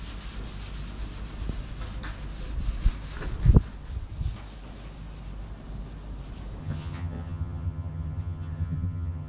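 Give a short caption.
A scouring pad scrubbed by hand over stainless steel sheet: a continuous rasping scrub made of many quick strokes, cleaning off residue left after bicarb and white vinegar.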